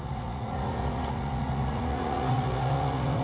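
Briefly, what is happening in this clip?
Porsche GT3's naturally aspirated flat-six race engine under full throttle, heard from inside the cockpit, its pitch rising as the revs climb from about 4,400 to over 6,000 rpm while accelerating out of a corner.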